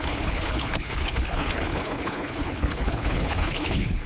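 Mountain bike riding fast down a dirt trail: a steady rush of tyre and wind noise on the camera microphone, with small clicks and clatters from the bike over roots and rough ground.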